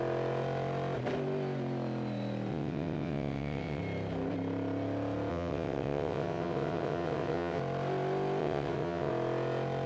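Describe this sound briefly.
Stock Car V8 racing engine heard from inside the cockpit under hard driving.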